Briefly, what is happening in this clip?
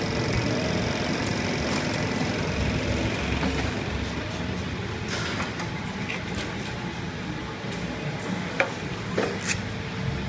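Lollipop production-line machinery running with a steady hum and low rumble, with scattered clicks and knocks.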